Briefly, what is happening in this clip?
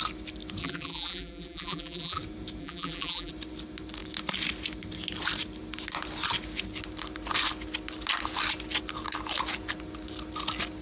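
Slime being pressed and poked in the compartments of a plastic container, with the plastic being handled: a run of small sticky clicks and crackles.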